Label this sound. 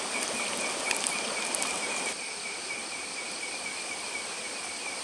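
frying bacon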